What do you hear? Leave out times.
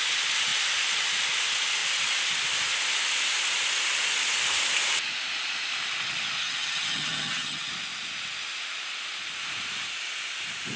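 Steady rush of small waterfalls cascading over sandstone ledges into a rock pool.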